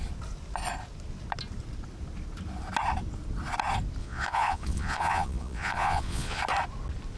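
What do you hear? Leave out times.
Knife slicing through firm green and ripe tomatoes on a wooden cutting board.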